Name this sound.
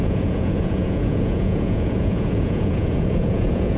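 balloon burner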